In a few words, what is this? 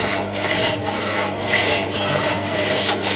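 file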